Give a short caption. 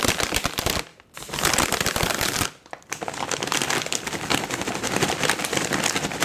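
Close-miked ASMR mouth sounds: a dense, rapid crackle of small clicks.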